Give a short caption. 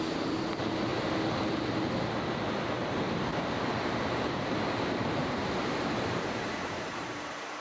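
Heavy-forging shop noise as a 200-ton clamp crane lowers a red-hot steel forged shell into a water quench tank.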